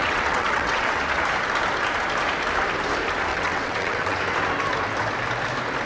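Spectators clapping steadily, a dense patter of many hands that eases off a little towards the end.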